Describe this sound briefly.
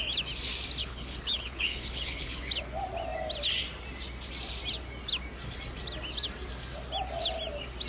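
Birds chirping: frequent short, high chirps.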